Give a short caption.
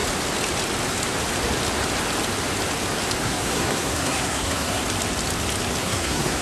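Extremely heavy monsoon rain pouring down steadily.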